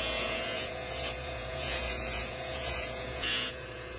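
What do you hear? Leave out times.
Electric buffing motor running with a steady hum while a horn spoon is pressed again and again against its spinning cloth wheel, each contact giving a hissing rub. The rubs come at irregular spacing.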